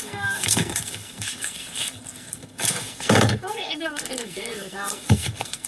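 Handheld packing-tape gun worked on a cardboard mailer: a short rip and sharp snap of tape, the loudest sound a little past halfway, with another knock near the end. Faint voices come between them.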